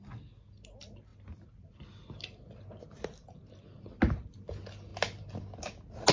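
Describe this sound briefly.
Close-up eating sounds: chewing and crunching, with scattered sharp clicks of a utensil against a dish.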